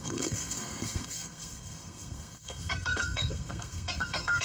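Metal clinks and rattles of a socket and ratchet working a bearing bolt on a van's front hub, in two short clusters of ringing clicks, about three seconds in and again near the end.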